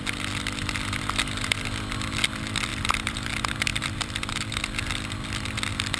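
Yamaha Ténéré 250's single-cylinder engine running at a steady, unchanging pitch, with frequent sharp ticks and crackles over it.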